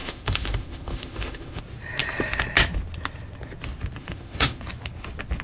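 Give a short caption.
Irregular sharp clicks and snaps of paper pages and a clear plastic sheet being worked on and off the plastic discs of a discbound planner, with short bursts of page rustling.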